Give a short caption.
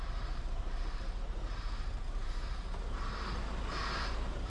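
Semi-truck diesel engine running steadily while the rig manoeuvres back toward a loading dock, with a regular beeping throughout. There are short hisses of air brakes.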